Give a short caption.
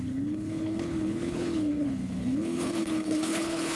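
Off-road race vehicle's engine running hard, its pitch rising and falling again and again as it revs and shifts.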